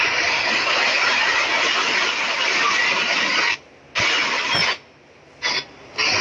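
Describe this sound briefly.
Heavy rain pouring down in a steady hiss.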